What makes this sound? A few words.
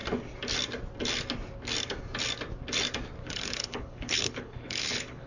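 ratchet wrench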